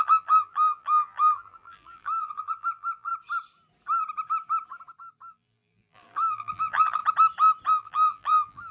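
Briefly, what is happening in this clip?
Zebra dove cooing.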